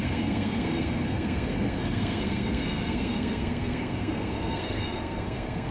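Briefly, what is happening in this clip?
Passenger train of coaches rolling slowly along the station tracks.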